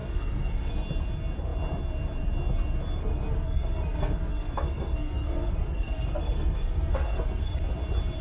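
Escalator running, heard from on the steps: a steady low rumble and machine hum, with a few short clicks about four, four and a half and seven seconds in.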